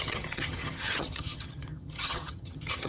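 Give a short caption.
Rustling and crinkling of a paper dollar bill and frosted plastic cash dividers being handled, in short irregular bursts with small clicks.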